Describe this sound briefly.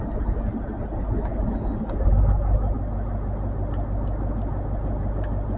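Colas Rail Class 43 HST power car's diesel engine idling while the train stands at the platform: a steady low hum that swells and eases a little.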